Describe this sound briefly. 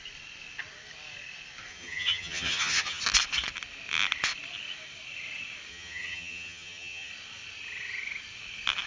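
Frogs croaking.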